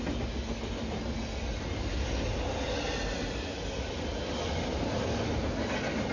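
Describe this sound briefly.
Double-stack container freight train rolling past close by: a steady, loud rumble of the well cars' steel wheels on the rails, unbroken throughout.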